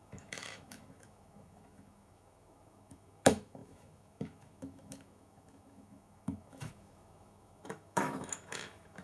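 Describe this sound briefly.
Plastic K'nex rods and connectors being handled and pressed together: scattered light clicks and rattles.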